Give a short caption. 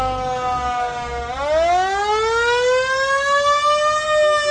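Fire truck siren wailing.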